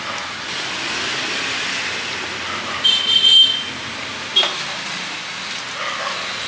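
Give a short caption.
Noisy street-side ambience with traffic: a steady hiss that changes abruptly several times.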